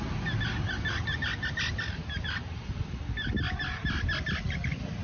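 Several quick runs of high, rapid chirping calls from a small animal, about eight chirps a second, over a low rumble. A couple of low knocks come a little after the middle and are the loudest sound.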